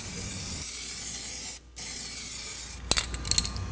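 Aerosol can of Medallion Rubberseal RS-512 weld-through primer spraying, a faint steady hiss broken by a brief gap partway through. A few light clicks and knocks near the end.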